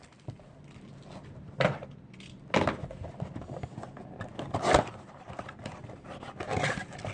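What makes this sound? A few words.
shrink wrap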